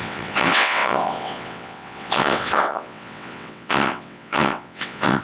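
Hammer blows on the sheet-metal pinch welds in a Ford Raptor's front wheel well, bending them flat to make room for 37-inch tyres: about seven irregularly spaced metallic clangs, some in quick pairs, each ringing briefly.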